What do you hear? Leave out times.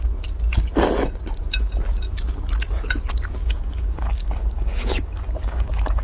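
Close-miked eating of spicy instant noodles and boiled eggs: wet chewing with many small mouth clicks.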